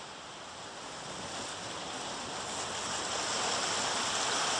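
A steady rushing noise, like wind or surf, that slowly swells louder.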